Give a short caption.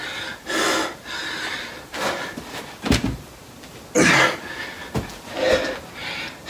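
A man breathing hard through back-to-back burpees, deep in a long, exhausting set.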